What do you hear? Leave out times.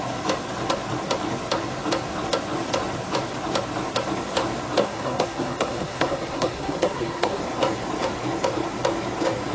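Crinkle paper shredding machine running.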